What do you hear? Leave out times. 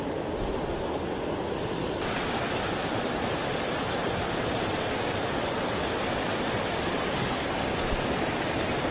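Mountain headwater stream rushing steadily over rocks, a constant even wash of water.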